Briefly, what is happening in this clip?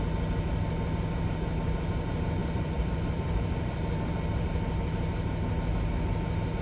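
Cabin noise inside a 2008 Nova Bus LFS city bus: the engine and drivetrain give a steady low drone with a constant high whine over it.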